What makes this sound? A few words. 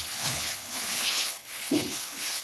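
plastic bag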